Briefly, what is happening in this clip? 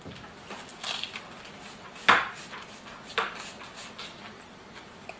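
Eating a baked samsa over a china plate: a few short crackles and clicks from the crisp pastry and the plate.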